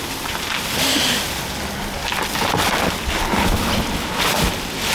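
Leaves and stems rustling and crackling in irregular bursts as uprooted garden plants are handled and pressed into a plastic wheelie bin.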